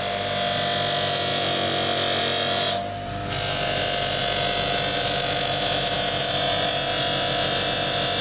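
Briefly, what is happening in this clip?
Bench grinder running with a steel ball peen hammer head pressed against its spinning polishing wheel: a steady motor hum with a hiss from the metal on the wheel.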